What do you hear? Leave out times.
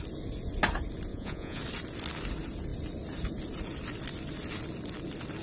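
Plastic zip-lock bag crinkling in irregular bursts as items are taken out of it and set down on a folding camp table.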